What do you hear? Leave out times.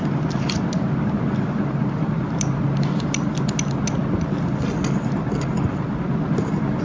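Small metallic clicks and light rattles from a St Guchi disc detainer padlock being handled in the hands.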